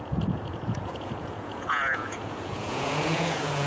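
Yuneec H520 hexacopter's six electric motors and propellers spinning up for take-off: a short high chirp about halfway through, then a whirring hiss that builds steadily as it lifts off the pad.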